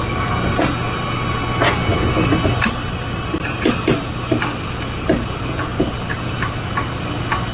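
Small clicks and taps of wires, a cable connector and tools being handled on a workbench, scattered irregularly and loudest about half a second in and around three and a half seconds in, over a steady low hum.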